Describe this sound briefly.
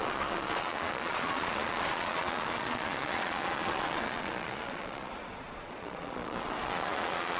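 A mixed freight train passing close by, hauled by an electric locomotive.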